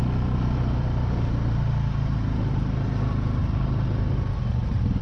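2012 Honda Foreman 500 ATV's single-cylinder engine running steadily.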